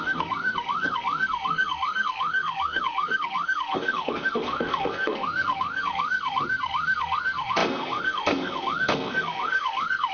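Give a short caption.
Police siren on a rapid yelp, its pitch sweeping up and down quickly over and over, with scattered clicks and knocks.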